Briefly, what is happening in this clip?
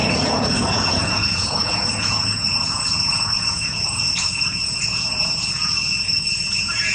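Steady high insect drone, two unbroken tones.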